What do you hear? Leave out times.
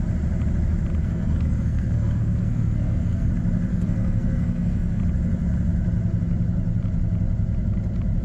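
Four-wheel drive's engine and road noise while driving slowly through town.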